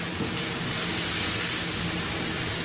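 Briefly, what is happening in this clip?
Goat meat in a thick spice paste sizzling with a steady hiss in a frying pan as it is stirred with a spatula.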